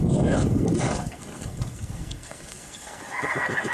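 A horse's hooves knock on the trailer floor as it backs down out of a stock trailer, loudest in the first second. Near the end a horse whinnies briefly.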